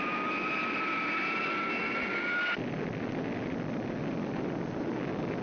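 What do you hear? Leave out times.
Rocket launch.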